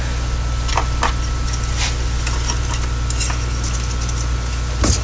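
A few faint clicks and taps from small wires and parts being handled on a workbench, over a steady low hum.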